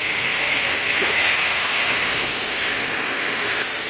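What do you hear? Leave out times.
Butter-and-sugar caramel sizzling in a frying pan.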